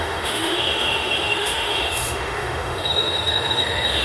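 Steady background noise, with a faint high-pitched whine that comes in about half a second in, stops near the middle, and returns near the end.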